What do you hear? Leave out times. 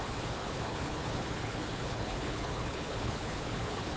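Steady rush of airflow and engine noise inside a Boeing 737NG flight deck on final approach.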